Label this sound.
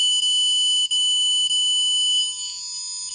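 Geiger counter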